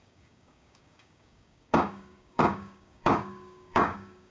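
A soap mold filled with fresh soap batter being banged down five times, about two-thirds of a second apart, starting about one and a half seconds in, each knock ringing briefly. The pounding settles the batter into the mold and knocks out air pockets.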